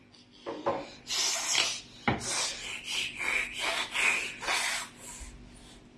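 A baby's breathy, panting laughter: a run of short bursts about two a second that dies away near the end.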